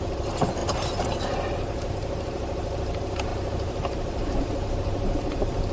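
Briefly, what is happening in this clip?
A steady low mechanical drone, like an engine running, with faint crinkles and ticks of protective plastic film being peeled off a perspex window panel.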